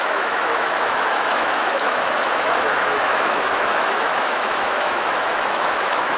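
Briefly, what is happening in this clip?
Heavy rain falling steadily, a continuous even hiss of rain on the ground and foliage.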